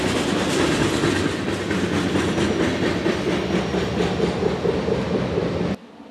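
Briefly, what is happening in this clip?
Freight train cars (covered hoppers and centerbeam lumber flatcars) rolling past at close range: a steady, loud rumble with wheels clicking and clattering over the rail joints.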